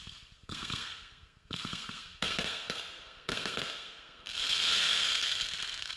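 Aerial fireworks going off. Two quick clusters of sharp bangs come about two and three seconds in, after two softer launches. Then a loud, long hiss slowly fades away.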